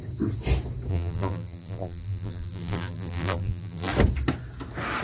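Irregular light knocks and taps on a small boat, the strongest about a second in and again near four seconds, over a low steady hum and a faint high hiss.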